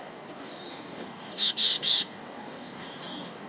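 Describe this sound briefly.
Black-capped chickadees calling: scattered thin, high chips and short notes.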